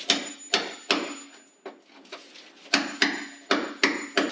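Hammer driving a chisel into the fibreglass of a thick boat bulkhead, in sharp strikes about two or three a second, in two runs with a short pause in the middle. The glass is very hard, like chiseling a rock.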